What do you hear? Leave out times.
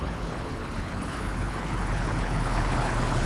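A car's engine running low amid steady street traffic noise.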